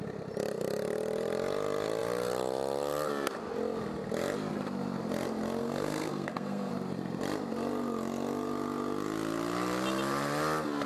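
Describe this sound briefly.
Dafra Zig 100 scooter engine running through a bare exhaust pipe with the muffler tip broken off, very loud.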